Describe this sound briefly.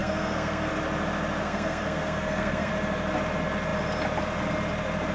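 Kioti NX6010 tractor's diesel engine running steadily as the tractor creeps slowly along a dirt trail.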